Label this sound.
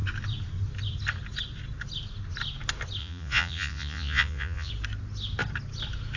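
bird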